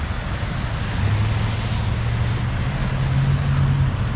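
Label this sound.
bus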